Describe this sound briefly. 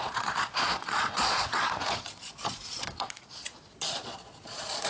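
Scissors cutting strips from a sheet of black paper: repeated snips, each with the crunch of the blades closing through the paper.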